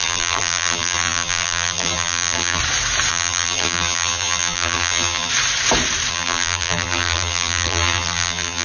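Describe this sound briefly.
Fried rice sizzling in a hot metal pan while it is stirred and turned with a wooden spatula, the spatula scraping and knocking against the pan again and again.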